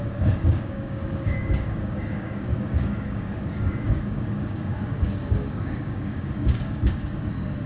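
Inside a Brookville Liberty streetcar running between stops: a steady low rumble of the car on the rails, with scattered knocks and clicks. A faint hum near the start fades out within the first couple of seconds.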